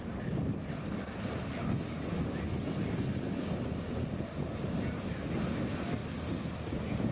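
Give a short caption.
Wind buffeting the microphone in a steady low rush, with sea and the wash of a passing boat beneath it.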